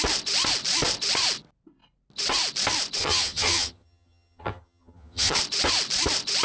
Sound effects > Other mechanisms, engines, machines
spider robot designed walk andor inspired 06162025
custom designed sound of imperial construction droid walking with servo motor sounds.
android, droid, automation, bot, robotic, servo, walk, motor, science, multi-legged, step, sci-fi, robot, metal, science-fiction, fiction, small, foot, scifi, ladder, machine, walking, starwars, footstep, bionic, spider, mechanical, designed